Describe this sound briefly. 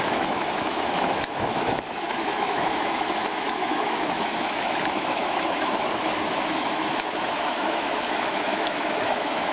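Steady, loud rushing of a heavy rainstorm: rain falling and runoff water streaming over a broken cobblestone road.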